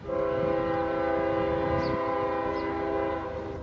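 Air horn of a CSX GE diesel locomotive sounding one long blast of several notes at once, about three seconds, starting a moment in.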